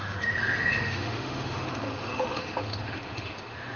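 Toluene being poured into a glass round-bottom flask: a faint trickle and splash of liquid into glass, with a slight rising note in the first second.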